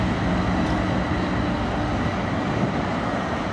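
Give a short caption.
Freight train passing over a level crossing.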